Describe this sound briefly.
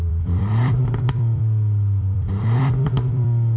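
Ford Puma ST's 1.5-litre turbocharged three-cylinder EcoBoost engine revved at standstill, heard at the twin exhaust tips.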